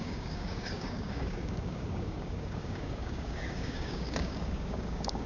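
Wind buffeting the microphone: a steady low rumble, with a few faint clicks scattered through it.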